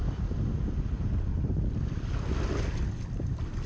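Heavy wind buffeting the microphone, a steady low rumble, over shallow surf washing around the legs. A brief knock comes just before the end.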